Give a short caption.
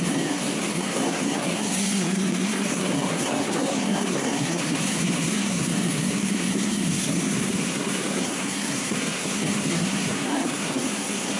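A rainstorm with strong wind.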